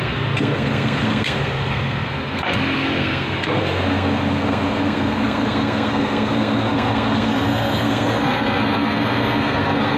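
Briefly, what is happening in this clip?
Metal lathe running steadily while turning a PTFE (Teflon) bolt.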